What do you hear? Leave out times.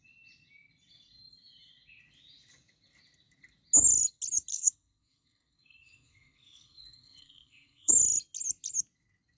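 Blue-crowned hanging parrot (serindit) calling.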